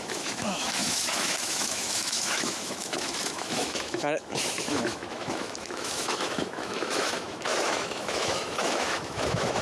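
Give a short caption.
Footsteps of several people walking quickly through snow, a steady run of irregular crunching steps.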